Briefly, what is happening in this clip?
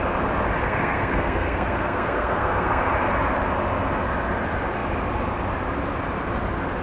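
Jet engine noise from a Boeing 747-8's four GEnx turbofans.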